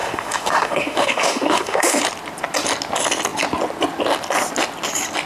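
Close-miked chewing of a mouthful of crown daisy greens and rice in spicy malatang: wet, sticky clicks and squelches, about three a second.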